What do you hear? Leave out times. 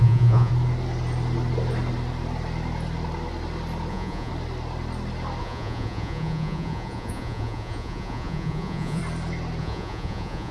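A narrowboat's diesel engine running steadily, a low hum inside a brick tunnel.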